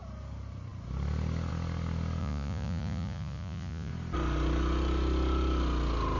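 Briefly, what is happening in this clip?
A small Yamaha motorcycle engine idling and being revved as the bike is manoeuvred on a slippery mud slope.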